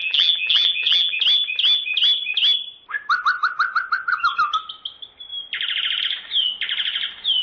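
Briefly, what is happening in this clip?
Common myna calling: fast runs of repeated whistled notes.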